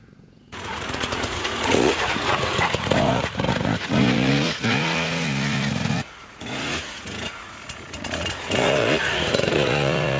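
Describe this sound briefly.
Enduro dirt bike engines revving hard as riders pass one after another through snow and mud, the pitch rising and falling as they open and close the throttle.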